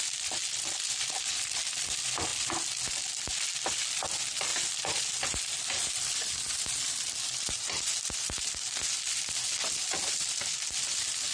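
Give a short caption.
Fried rice sizzling in a hot pan while it is stirred, with soy sauce just added, and the stirring utensil clicking and knocking against the pan.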